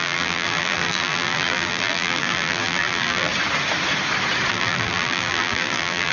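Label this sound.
hailstorm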